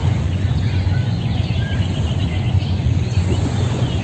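Open-air background ambience: a steady low rumble with scattered short, faint, high bird chirps.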